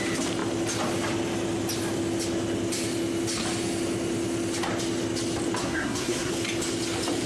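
A4 paper-ream overwrapping machine running: a steady mechanical hum with one constant tone, broken by frequent irregular clacks and knocks from its feeding and folding mechanisms.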